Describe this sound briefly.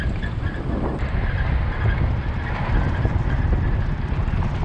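Car driving on a dirt road.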